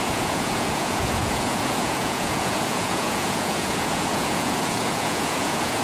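River rapids rushing over a rocky riffle: a steady, even rush of water with no breaks.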